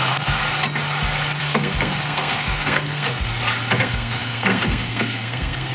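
Onions and green peas sizzling in butter in a stainless steel wok while a spatula stirs them, scraping and knocking against the pan about two or three times a second, over a steady low hum.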